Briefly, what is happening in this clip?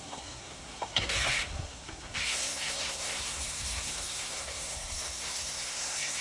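Garden hose spray nozzle washing out a fertilizer distributor hopper and its metal gear plate.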